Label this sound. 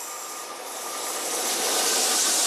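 train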